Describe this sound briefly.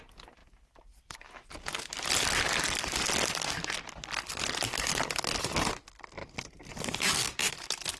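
Plastic packaging bags crinkling and rustling in repeated bursts as items are handled, with a few knocks and thuds.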